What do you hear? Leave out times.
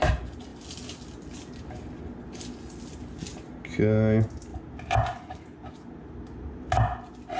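Scattered knocks and clatters of a chef's knife, garlic cloves and kitchenware on a wooden cutting board and counter while garlic is peeled by hand, with light rustling of the papery garlic skins between the knocks.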